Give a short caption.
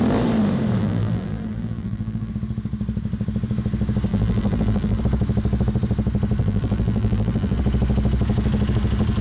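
Honda CBR 125R's single-cylinder four-stroke engine, breathing through a Micron carbon silencer with the db-killer removed.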